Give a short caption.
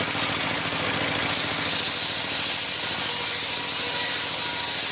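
Engine-driven circular sawmill blade ripping a log into boards. The drive engine runs steadily underneath, and a bright high hiss from the blade swells and eases in three long stretches.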